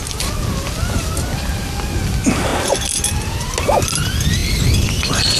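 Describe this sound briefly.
Metal climbing hardware, carabiners and quickdraws on a rope, clinking and jangling now and then as a climber works up the pitch.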